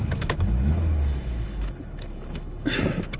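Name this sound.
car engine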